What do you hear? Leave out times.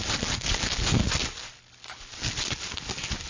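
Bubble wrap being popped by hand close to a microphone.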